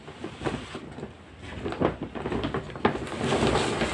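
Clothes on a plastic hanger being handled and set aside: fabric rustling with scattered light knocks, a sharper click about three seconds in, then a longer rustle.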